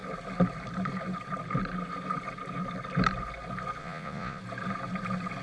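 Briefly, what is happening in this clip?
420 sailing dinghy driving through choppy water.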